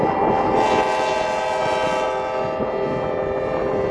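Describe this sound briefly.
Grand Canyon Railway F40FH diesel locomotive's air horn sounding for a grade crossing, one long blast held steady, several notes at once as a chord, over the rumble of the approaching train.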